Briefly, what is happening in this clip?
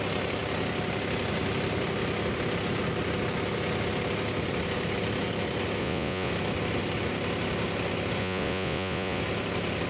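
Mahindra tractor's diesel engine running steadily under load, driving a paddy thresher, together with the thresher drum's steady noise as paddy is fed through.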